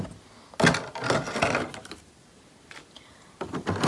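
Thin plastic packaging tray being handled: a few short crinkles and taps of plastic, with quiet gaps between.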